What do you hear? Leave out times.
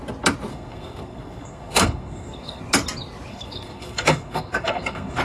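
Scattered sharp clicks and light knocks from a new thermostatic expansion valve and its copper capillary tube being handled against an evaporator coil.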